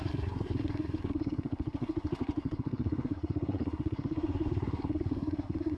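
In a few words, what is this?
ATV engine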